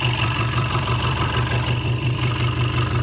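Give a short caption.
Hegner Multicut 2S scroll saw running and cutting pierce work in a stacked wooden blank: a steady motor hum with the fast rhythmic pulse of the blade strokes, and a rasping cutting sound that comes and goes as the wood is fed.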